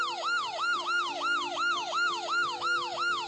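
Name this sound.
siren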